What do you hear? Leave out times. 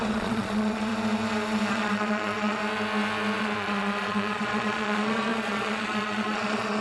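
Motors and propellers of a small Kin Wing model aircraft in flight, heard up close from its on-board camera: a loud, steady buzzing drone whose pitch shifts slightly as the throttle changes.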